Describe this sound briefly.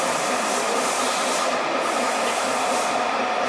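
Radio-controlled model tipper semi-truck running, giving a steady mechanical whir and hum with a few faint clicks.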